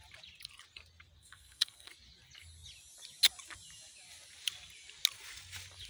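A man chewing a freshly picked strawberry: faint mouth sounds with a few sharp clicks and smacks, over a low steady rumble.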